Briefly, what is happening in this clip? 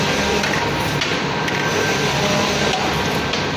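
UV printer running as its print carriage travels back and forth over backlit film: a steady mechanical noise with a thin high tone and faint clicks.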